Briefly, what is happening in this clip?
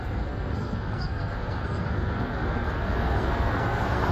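City street traffic noise.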